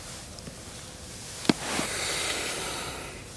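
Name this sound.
room tone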